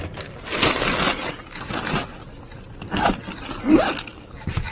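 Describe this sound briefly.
Plastic and fabric grocery bags rustling and crinkling as they are handled and set down on a car's back seat, with soft knocks and a few short squeaks.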